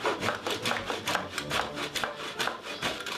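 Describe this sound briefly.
A block of Parmigiano Reggiano being grated on a stainless steel box grater.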